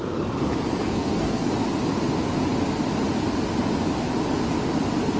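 Steady rushing of a rocky mountain trout stream, water running and riffling over stones.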